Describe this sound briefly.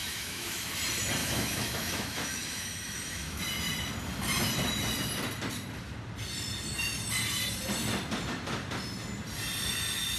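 Double-stack intermodal freight train's loaded well cars rolling past close by: a steady rumble of steel wheels on rail, with high-pitched wheel squeal that comes and goes over it.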